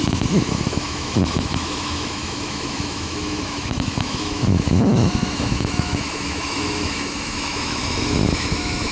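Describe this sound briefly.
Home-built RAMPS 1.4 3D printer.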